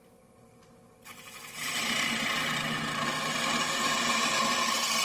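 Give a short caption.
Hand-held turning tool cutting the inside of a yew and mahogany bowl spinning on a wood lathe.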